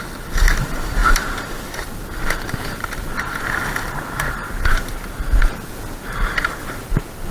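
Scattered sharp clicks and rustling from hands handling things among snow-covered branches, with a low rumble of wind on the microphone.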